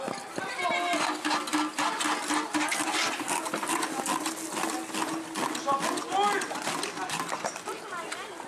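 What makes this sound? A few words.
voices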